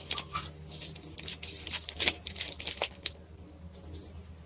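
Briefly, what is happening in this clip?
Thin clear plastic bag crinkling in the hand as a plastic-cup pot is set inside it: scattered short crackles.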